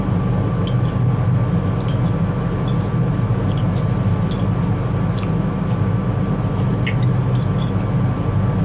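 Eating instant noodles with a fork and spoon: scattered light clinks and scrapes of metal cutlery on a ceramic plate, with soft slurping and chewing, over a steady low hum.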